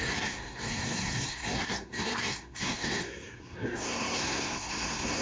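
Aerosol hairspray hissing from the can in several short spurts, then one longer spray near the end, as it is sprayed onto chilled mouthwash.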